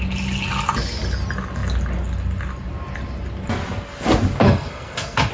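Hot water poured from an electric kettle into a ceramic mug near the start, followed by a few sharp knocks a little past the middle.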